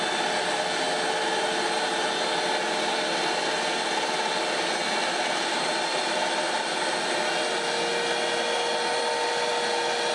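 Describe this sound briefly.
Electric drill running steadily, spinning a cue shaft in a homemade lathe while a carpet-knife blade trims the newly glued leather tip.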